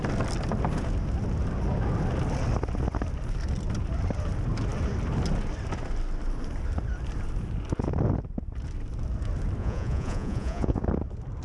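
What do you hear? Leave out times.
Wind blasting over a helmet-mounted camera's microphone during a fast downhill mountain-bike descent, mixed with the tyres rolling over dirt and the bike rattling over bumps.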